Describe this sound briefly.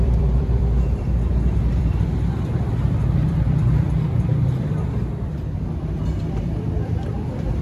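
Street traffic with an engine running close by.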